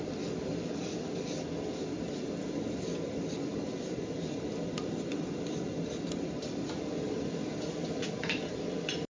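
Steady low rushing of a small coal forge's air blower, with a few faint light clinks. It cuts off abruptly near the end.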